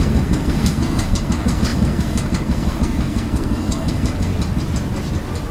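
Flatbed store cart loaded with a boxed pool table rolling across the floor: a steady low rumble with many quick irregular clicks and rattles.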